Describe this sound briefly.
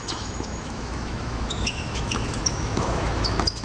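Players' shoes squeaking on a hard court surface during a football game, with several sharp thuds of the ball being kicked and struck.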